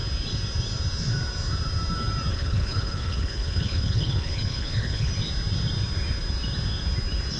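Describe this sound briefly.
Outdoor ambience of scattered birds chirping and singing over a steady low rumble, with a thin high steady tone underneath.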